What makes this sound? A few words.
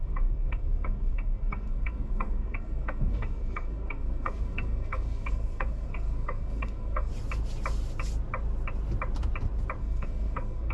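turn signal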